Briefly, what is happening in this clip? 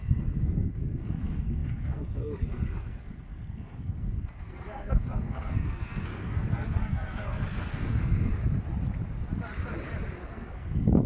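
Wind buffeting the microphone over small waves lapping and breaking against a rocky shoreline.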